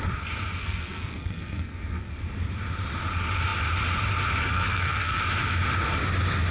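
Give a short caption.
Wind noise on the camera's microphone during a descent under an open parachute canopy: a steady low rumble.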